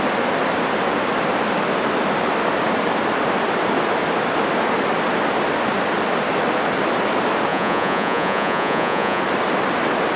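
Rushing mountain stream pouring over rocks: a steady, even rush of water.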